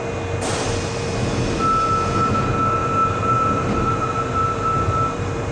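Osaka Metro 21 series subway train standing at the platform ready to depart, with a steady electrical hum. About half a second in comes a sudden hiss of air, which fades away. Then a steady high beep lasts about three and a half seconds.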